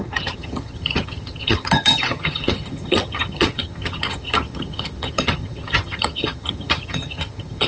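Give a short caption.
Close-miked chewing of mouthfuls of soup with dumplings and rice cakes, with wet mouth sounds. Scattered soft clicks and a handful of louder sharp clicks and taps come at irregular moments.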